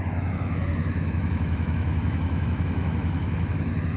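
Golf cart driving, its motor running steadily with a low rumble and a faint whine that dips in pitch and climbs again.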